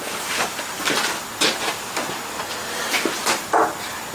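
A few scattered light clicks and knocks, like small tools being handled, the loudest a pair about three and a half seconds in; the lathe is not running.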